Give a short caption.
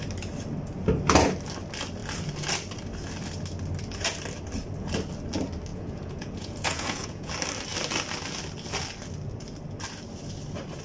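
Clear plastic packaging crinkling and rustling as it is cut open with scissors, in irregular bursts of crackle.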